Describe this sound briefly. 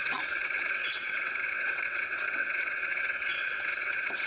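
A steady insect chorus droning in two high pitches.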